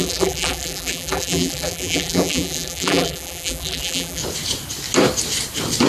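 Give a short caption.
Doorknob hardware being handled and fitted into a door: irregular sharp clicks and knocks with short bursts of light rattling.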